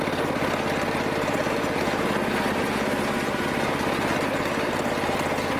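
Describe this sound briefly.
The small engine of a miniature railway locomotive running steadily, heard from the driving position as the train rolls slowly along.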